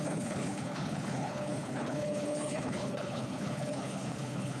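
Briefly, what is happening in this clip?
Link-Belt 250 X3 hydraulic excavator working.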